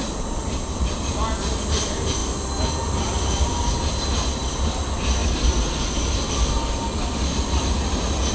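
Sydney light rail tram passing close by at low speed, a steady low rumble with faint thin whining tones from its motors and wheels.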